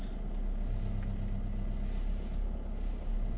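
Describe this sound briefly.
Car engine running at low revs, heard from inside the cabin as a steady low rumble while the car reverses slowly along the kerb.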